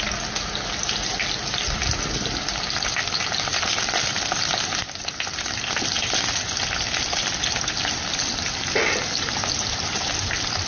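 Hot oil sizzling steadily in a steel kadhai with a mustard-seed, bay-leaf and curry-leaf tempering, as freshly grated ginger and garlic drop into it, with many small scattered crackles.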